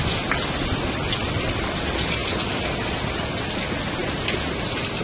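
Steady rain falling on a flooded street, an even hiss of drops on water and wet surfaces.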